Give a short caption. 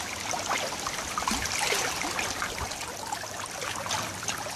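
Shallow tidal river water trickling and lapping among stones at the water's edge, a steady wash dotted with small splashes and drips.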